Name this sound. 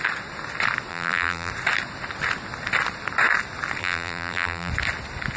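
footsteps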